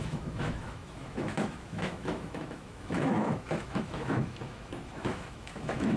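Pencil scratching on paper in short, irregular strokes, with a louder rustle of paper about three seconds in.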